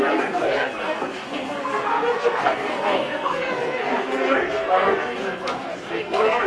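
Indistinct background chatter of several people talking at once in a room, with a few faint clicks.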